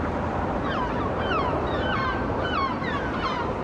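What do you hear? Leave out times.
Gulls calling throughout, many short falling cries overlapping one another, over a steady background rush.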